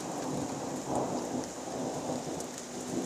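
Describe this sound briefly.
Thunder rumbling in long rolling swells, several times over, above a steady hiss of rain.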